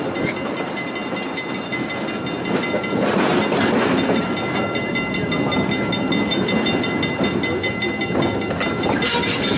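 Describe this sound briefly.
Open-air electric trolley car running along the track, its wheels clacking at irregular intervals over rail joints and switches under a steady rumble.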